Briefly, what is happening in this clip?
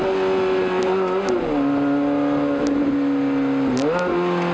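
Straight-piped Ferrari F430 V8 accelerating hard, its revs climbing and dropping through several quick upshifts.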